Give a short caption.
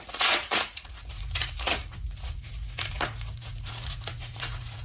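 Packaging wrap crinkling and tearing as a heavy wrapped item is unwrapped by hand: irregular rustles with sharper crackles.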